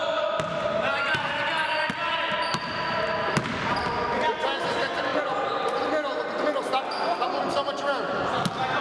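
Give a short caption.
A basketball dribbled and bouncing on a hardwood gym floor, mixed with players' voices calling out, echoing in a large gym hall.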